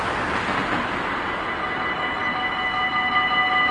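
Dutch AHOB level-crossing warning bells starting to ring about a second in and growing louder, a steady ringing of several tones at once, as the crossing activates for an approaching train. Before them, the noise of a car driving over the crossing fades away.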